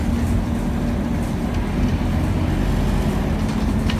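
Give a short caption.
Scania N270UD double-decker bus's five-cylinder diesel engine running under way, heard from inside the passenger saloon.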